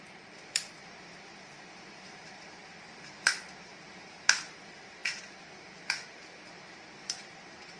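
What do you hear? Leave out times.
A small plastic mint box being handled.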